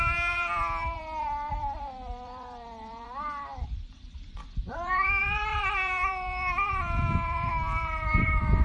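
Tabby cat yowling in two long, drawn-out calls, the first dipping in pitch as it ends about three and a half seconds in, the second starting a second or so later and lasting almost to the end. A low rumbling noise runs underneath, strongest near the end.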